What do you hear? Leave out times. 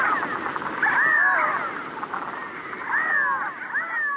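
A flock of redhead drakes giving their cat-like, rising-and-falling meow calls, many overlapping at once.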